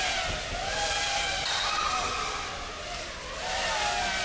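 FPV racing quadcopters' electric motors whining as they fly past, swelling and gliding up and down in pitch over several passes, with a sharp knock about one and a half seconds in.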